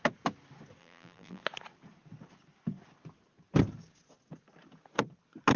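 Knocks and handling rustles of people getting out of a Volkswagen car, with car doors thudding shut; the two heaviest thumps come in the second half.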